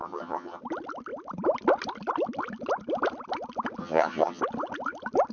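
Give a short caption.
A continuous bubbling, water-like sound: a rapid, dense stream of short rising plops, muffled, with little high end.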